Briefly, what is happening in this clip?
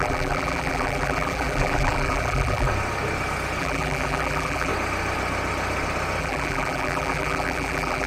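Narrowboat's diesel engine running steadily under way, a low pulsing drone.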